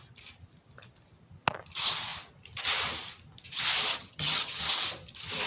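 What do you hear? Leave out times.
Fingers crushing and raking a pile of sandy baking soda crumbles, a dry gritty rustle.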